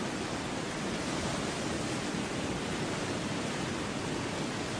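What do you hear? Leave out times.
Steady, even rushing noise with no tones or distinct events, swelling only slightly now and then: a continuous masking noise track of the kind laid under subliminal audio.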